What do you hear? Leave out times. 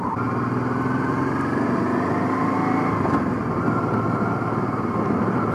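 Honda Africa Twin motorcycle engine accelerating.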